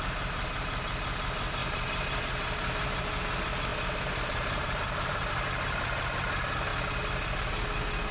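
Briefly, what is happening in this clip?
Scania DC07 seven-litre six-cylinder diesel in a bus, idling steadily with a fast, even low pulse and a steady hum above it.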